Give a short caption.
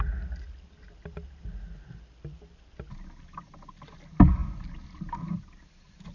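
Paddle strokes in an open canoe, heard through the hull-mounted camera.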